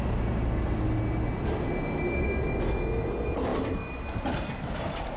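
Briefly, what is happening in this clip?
City street traffic heard from a bicycle riding beside tram tracks.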